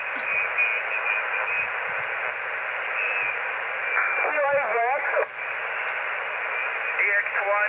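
HF amateur transceiver receiving lower sideband on the 40-metre band: a steady hiss of band noise cut off above the voice range. Garbled snatches of voice come through about four seconds in and again near the end.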